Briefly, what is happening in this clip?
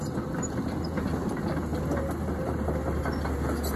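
Caterpillar 323 excavator's diesel engine running steadily.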